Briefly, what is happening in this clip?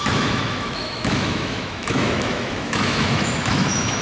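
A basketball bouncing on a hardwood gym floor as it is dribbled up court, with several short high sneaker squeaks, in a large indoor hall.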